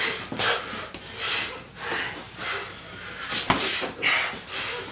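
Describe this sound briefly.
Boxers sparring: short, sharp hissing exhales as punches are thrown, broken by a few sharp smacks of gloves landing.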